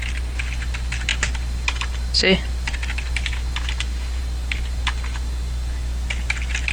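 Typing on a computer keyboard: quick runs of key clicks separated by short pauses, over a steady low hum.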